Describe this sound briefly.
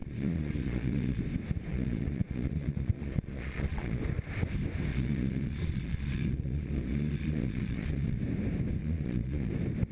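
Wind rushing over a helmet-mounted camera's microphone, with a steady rumble from a mountain bike's tyres and frame running fast down a loose, rocky dirt trail.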